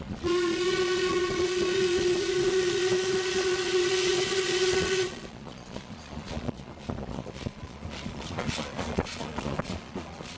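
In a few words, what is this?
steam whistle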